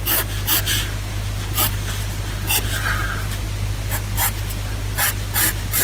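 A hard 3H graphite pencil scratching on drawing paper in short, quick strokes as hair lines are sketched, about ten strokes in all.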